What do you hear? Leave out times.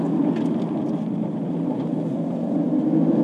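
Car engine heard from inside the cabin during a timed autocross run, rising in pitch and easing off again and again as the car accelerates between cones and slows for corners, with scattered short sharp clicks.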